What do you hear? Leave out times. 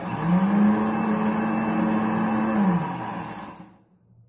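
Electric mixer grinder with a small steel chutney jar grinding beetroot pieces in water, run in three bursts. Each run starts with a rising whine that settles into a steady hum and winds down when switched off.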